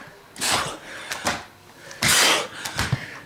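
Heavy breathing during push-ups: three hard exhalations about a second and a half apart, with a few light taps between them.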